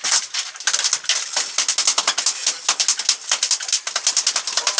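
Fishing reel clicking rapidly and irregularly, several sharp clicks a second, as line is worked on a hooked fish.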